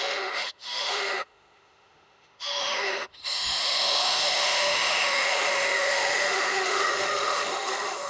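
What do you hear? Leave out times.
Small carbide turning tool hollowing out the inside of a wooden box blank spinning on a lathe: a scraping cut.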